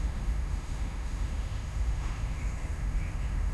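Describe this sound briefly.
Two dogs, one a Doberman, chasing each other on grass.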